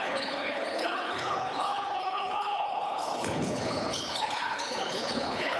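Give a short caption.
A basketball bouncing on a gym's hardwood floor during play, with short impacts heard among crowd voices and shouts that echo in the hall.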